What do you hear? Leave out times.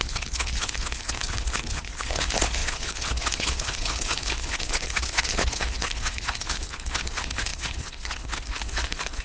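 Young rabbits chewing and tearing fresh grass blades close to the microphone: rapid, irregular crunching clicks with rustling of the leaves, over a steady low hum.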